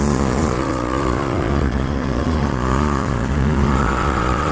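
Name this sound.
motorcycle engine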